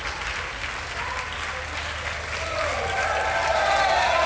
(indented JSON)
{
  "title": "Kortenbos, Centrum, Nederland - Newlyweds drive off.",
  "date": "2012-06-08 14:00:00",
  "description": "Wedding in the Theresia van Ávila church - Friends and family of the newlyweds are waiting outside. The couple comes out of the church and get into a decorated Beetle and drive off.\nZoom H2 recorder with SP-TFB-2 binaural microphones.",
  "latitude": "52.08",
  "longitude": "4.31",
  "altitude": "8",
  "timezone": "Europe/Amsterdam"
}